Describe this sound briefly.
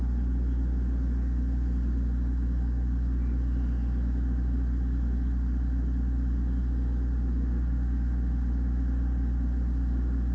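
A steady low mechanical hum that never changes in pitch or level.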